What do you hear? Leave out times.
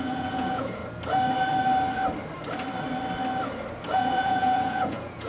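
Direct-to-garment inkjet printer printing onto T-shirts.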